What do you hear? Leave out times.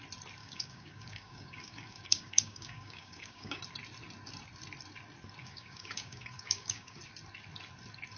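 Thin stream of tap water trickling into a bathroom sink while a cat laps at it, making faint, irregular drips and splashes, a few of them louder.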